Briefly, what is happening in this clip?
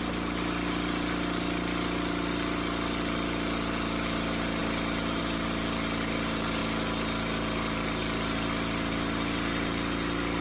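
Timber Harvester bandsaw mill's engine running steadily while the mill saws a white pine log.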